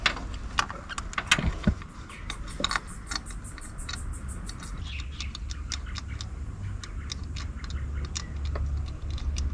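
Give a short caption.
Light metallic clicks and ticks, irregular and in short runs, from a ratchet and spark-plug socket working a plug into the cylinder head by hand.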